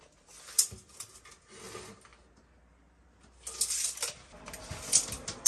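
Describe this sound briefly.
Pallet boards knocking and clattering on a wooden workbench as they are handled.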